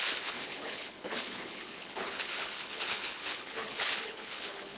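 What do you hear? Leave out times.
Thin plastic grocery-bag strips crinkling and rustling as they are looped through each other and pulled into knots, in an irregular run of crackles.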